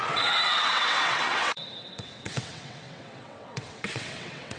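Loud gym crowd noise with a referee's whistle blowing for about a second and a half, ending a volleyball rally. The noise cuts off abruptly, and a volleyball bounces several times on the hardwood gym floor as the server readies to serve.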